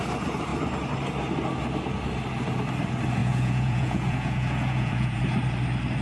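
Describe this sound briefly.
A KAI diesel multiple-unit passenger train passes close by.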